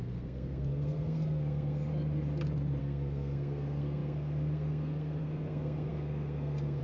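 A 4x4 vehicle's engine running steadily. Its pitch rises a little about half a second in, then holds level.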